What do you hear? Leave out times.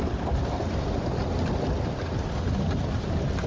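Rain falling steadily with thunder rumbling low underneath.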